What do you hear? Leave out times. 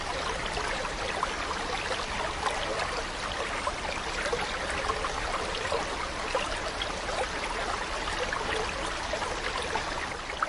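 A forest stream running steadily: a continuous rush of flowing water with many small splashes and trickles through it.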